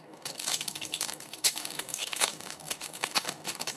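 Foil wrapper of a hockey card pack crinkling and crackling as it is pulled open by hand, a quick irregular run of sharp crackles starting about half a second in.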